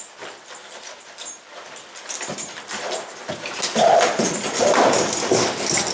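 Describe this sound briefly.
A horse moving around a sand-floored arena, its hooves thudding irregularly on the sand.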